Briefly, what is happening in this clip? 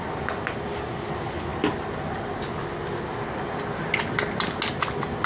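Handling noise from a phone camera being set into its mount: a few scattered small clicks.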